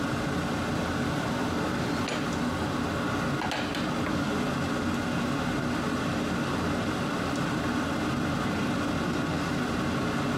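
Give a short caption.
Steady whirring hum of a kitchen fan running over the stove.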